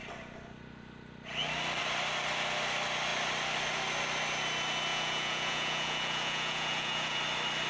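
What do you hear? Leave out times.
Bauer portable band saw cutting a steel beam.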